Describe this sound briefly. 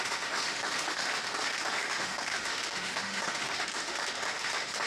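A roomful of people applauding.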